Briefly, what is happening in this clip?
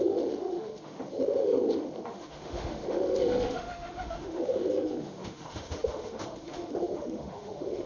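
Alföldi-Körösi tumbler pigeons cooing, many coos overlapping.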